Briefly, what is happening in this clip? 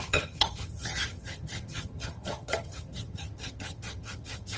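Metal spoon stirring and scraping a crumbly fine-semolina mixture in a glass bowl.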